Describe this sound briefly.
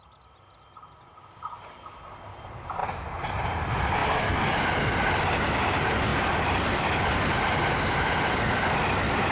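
An electric train runs past close by at speed.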